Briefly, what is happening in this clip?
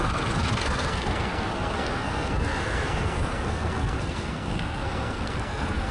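Wind buffeting the microphone of an action camera on a moving road bike, a steady low rumble.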